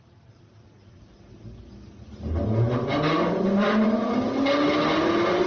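Electric motor in the cab of a Norwegian Type 68 electric multiple unit starting up about two and a half seconds in: a loud whine that rises steadily in pitch, with a few clicks soon after it starts.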